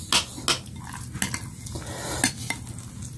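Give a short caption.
A utensil clinking and scraping against a bowl as curry and rice are stirred together: about a dozen sharp, separate clinks at uneven intervals.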